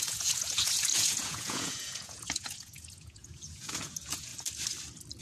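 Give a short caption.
Hands splashing and stirring through shallow muddy water in irregular bursts, with trickling water between them.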